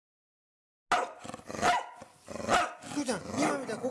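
A pet dog barking three loud, sharp times, starting suddenly about a second in, the barks coming under a second apart, in protest at its owner.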